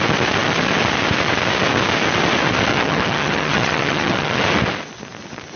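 Industrial vacuum cleaner hose sucking up dry soil and gravel: a steady rushing hiss of air, with crackling and clicking as grit and small stones rattle up the corrugated hose. It cuts off suddenly about five seconds in.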